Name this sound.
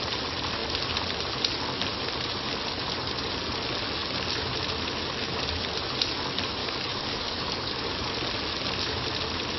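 rushing noise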